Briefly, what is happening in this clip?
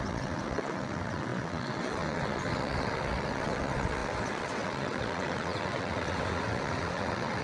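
River water running over rocks: a steady, even rush.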